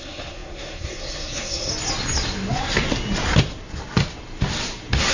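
Rustling and handling of a slip-on fabric seat cover as it is pulled and readjusted on a golf cart's rear seat, with one sharp click a little before three and a half seconds in. Faint bird chirps in the background a little after half a second in.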